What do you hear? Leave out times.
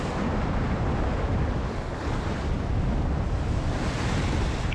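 Sea swell breaking on a rocky shore.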